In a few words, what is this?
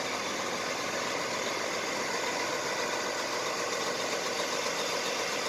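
tractor engine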